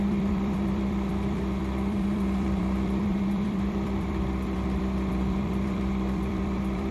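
John Deere backhoe loader's diesel engine running at a steady speed, with an even hum that does not rise or fall.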